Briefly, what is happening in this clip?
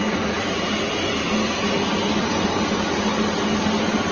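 Bread crumb production line machinery running: steady mechanical noise with a low hum, from the twin-screw extruder, conveyors and crumb-handling machines working together.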